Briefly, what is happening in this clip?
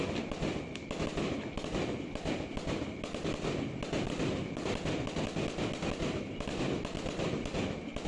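Aerial fireworks bursting in rapid succession with dense crackling.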